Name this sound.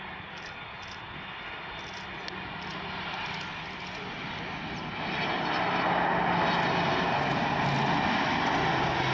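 jet airliner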